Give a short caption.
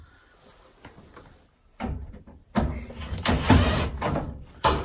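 Cordless drill-driver running in bursts to undo the two screws holding a combi boiler's front case.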